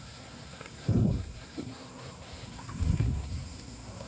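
Wading steps in shallow creek water: two dull, low sloshes, one about a second in and a weaker one about three seconds in.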